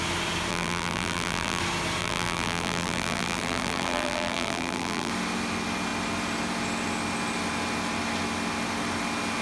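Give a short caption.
Circular sawmill's engine running steadily, a constant mechanical hum.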